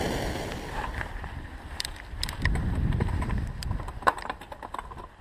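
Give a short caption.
Mountain bike ride heard through a chest-mounted action camera: wind on the microphone and tyres rolling over a dirt trail, with scattered irregular clicks and rattles from the bike.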